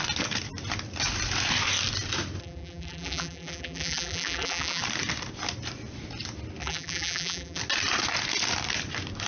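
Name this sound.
card pack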